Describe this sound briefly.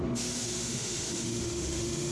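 Racing-car engine running in the pit lane, its pitch shifting up and down.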